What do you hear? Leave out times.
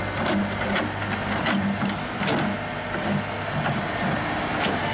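Komatsu PC200-8 excavator's diesel engine running under load as the machine works its bucket and track.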